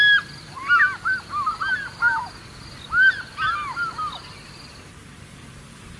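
Birds calling at the water's edge: one loud call right at the start, then two bursts of quick, overlapping calls, each call rising and falling in pitch.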